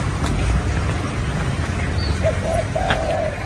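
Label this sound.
dove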